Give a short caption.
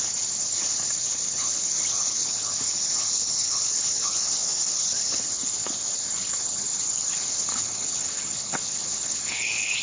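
Steady, high-pitched chorus of insects, shrilling without a break.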